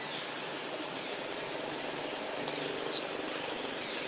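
Steady low background noise with one short, sharp bird chirp about three seconds in, high and quickly falling in pitch.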